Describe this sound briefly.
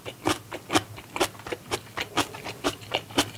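Close-miked chewing of a mouthful of rice and seasoned fried chicken.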